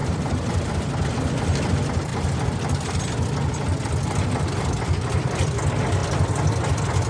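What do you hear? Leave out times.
Ruston and Hornsby LBT narrow-gauge diesel locomotive's engine running steadily with a deep low hum while it hauls a failed locomotive, heard from on board the locomotive.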